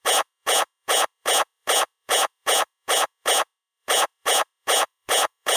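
Marker scratching across a drawing surface in a quick, even series of short strokes, about two and a half a second, each one a straight line being ruled. A short pause comes a little past halfway, as the strokes switch from vertical to horizontal lines, then they resume.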